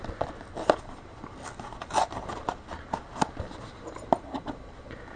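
Small cardboard blind box being handled and turned over in the hands: faint, scattered taps, scrapes and rustles of cardboard, with a few sharper clicks among them.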